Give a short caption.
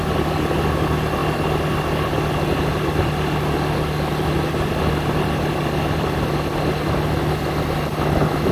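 A vehicle's engine running steadily at a low, even speed, its note drifting slightly in pitch, over a constant background rush.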